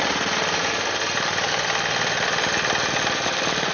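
Gammill longarm quilting machine stitching steadily, the needle running at a fast, even rhythm as it is guided freehand across the quilt. The machine is running in constant-speed mode rather than stitch-regulated mode.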